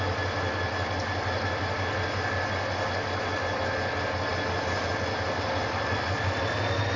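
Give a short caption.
Diesel locomotive engine running with a steady whine over a pulsing low rumble.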